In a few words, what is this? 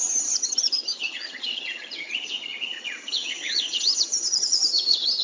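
birds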